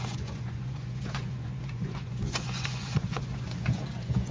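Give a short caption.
Steady low cabin hum of a Boeing 737-700 parked at the gate, with scattered light clicks and knocks from handling around the seat back.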